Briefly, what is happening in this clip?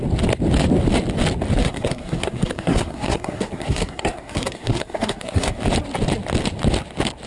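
Running footfalls and rattling gear jolting a body-worn camera's microphone in a fast, uneven string of knocks over a heavy rumble.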